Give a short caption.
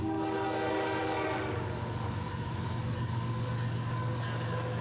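Approaching diesel freight locomotive sounding its horn in the long, long, short, long grade-crossing pattern over the steady rumble of its engine.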